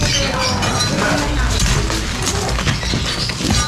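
Sharp knocks and clinks of hard objects striking, with a loud one just after the start and the loudest about two seconds in, and lighter ticks between.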